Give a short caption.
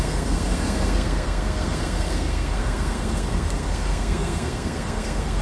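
Steady low rumble of heavy machinery engines at a construction site, where a crawler crane is holding up a tall rebar cage.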